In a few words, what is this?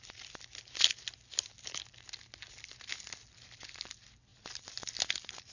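tiger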